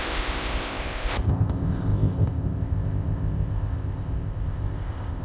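A waterfall's steady rush of falling water cuts off abruptly about one and a half seconds in. It gives way to a car driving, a low, steady road and engine rumble.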